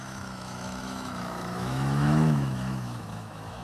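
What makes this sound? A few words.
model airplane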